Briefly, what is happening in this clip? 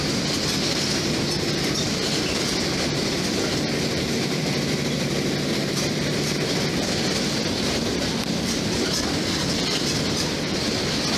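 Mercedes-Benz OF-1724 BlueTec 5 bus's diesel engine running steadily while cruising, heard from inside the passenger cabin along with road noise. A higher whine slowly rises and falls a few times.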